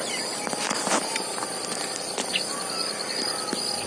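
Near-quiet open-air ambience with a few faint, scattered clicks.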